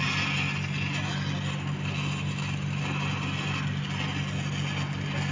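Stick (shielded metal arc) welding on a steel gas-pipeline joint, the arc crackling steadily, over a constant low machine hum.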